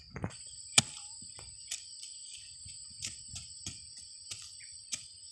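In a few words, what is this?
hand hoe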